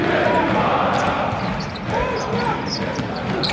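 A basketball being dribbled on a hardwood arena court, heard over a steady murmur of arena crowd noise with an occasional shout from the stands.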